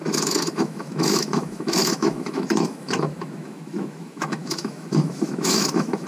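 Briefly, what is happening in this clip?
Hand socket ratchet on a long extension clicking through repeated strokes while undoing a bolt.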